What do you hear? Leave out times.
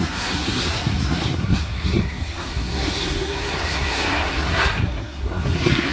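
Multirotor drone's propellers whirring in flight, a steady hum that wavers up and down in pitch.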